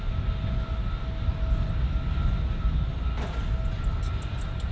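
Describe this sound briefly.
Deep, steady rumble of a passing boat's engines, with a faint steady whine on top.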